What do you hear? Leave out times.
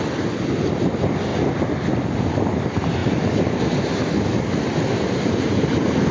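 Surf washing in over the shallows at close range, a steady rush that swells and eases as each wave comes in, with wind buffeting the microphone.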